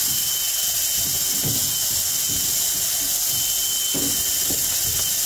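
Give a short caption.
Drill spinning a 240-grit ball hone inside a cylinder bore of a Ford 429 V8 block, the abrasive balls scrubbing rust and the coolant water line off the cylinder wall.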